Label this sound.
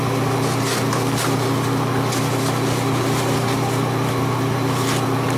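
machine hum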